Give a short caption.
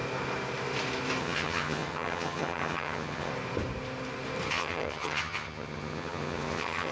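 Stainless steel sheets being handled: irregular clatters, scrapes and crinkling plastic film as the sheets are unwrapped, rolled and set down, over a steady machine hum.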